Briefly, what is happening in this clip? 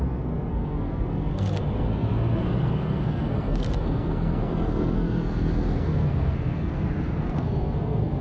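City street traffic noise, a steady rumble of passing cars.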